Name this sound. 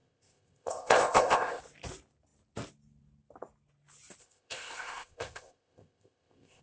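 shovel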